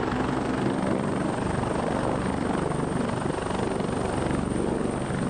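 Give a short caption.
Airbus H175 twin-turbine helicopter running up.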